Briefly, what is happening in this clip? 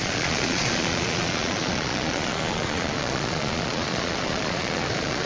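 Steady rush of falling water from a waterfall and stream.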